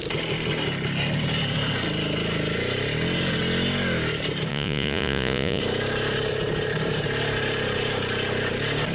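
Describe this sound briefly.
Soviet Minsk two-stroke single-cylinder motorcycle engine running under way, its revs rising and falling again and again as it is ridden.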